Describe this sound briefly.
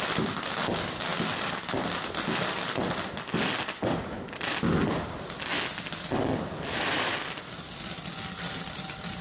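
Fireworks launched from the ground in a rapid barrage.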